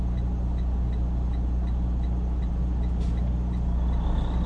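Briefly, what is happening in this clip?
Semi truck's diesel engine idling steadily, heard from inside the cab.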